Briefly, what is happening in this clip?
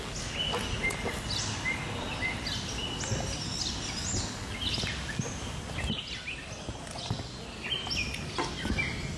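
Songbirds chirping, with many short rising and falling calls, over a steady low rumble and scattered clicks and knocks.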